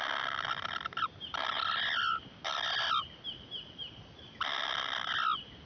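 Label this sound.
kingfisher nestling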